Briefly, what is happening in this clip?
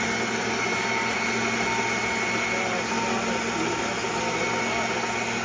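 Gemini Taurus wet ring saw with a diamond ring blade running steadily while a sheet of glass is fed into the blade under a flow of water. The steady whine starts suddenly just before and does not change.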